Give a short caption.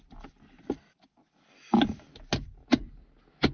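Screwdriver work on a plastic armrest hinge, with rustling and small clicks.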